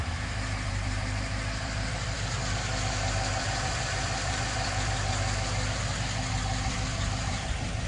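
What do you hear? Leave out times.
1970 Oldsmobile Rallye 350's 350 cubic-inch V8 idling steadily through its dual exhaust.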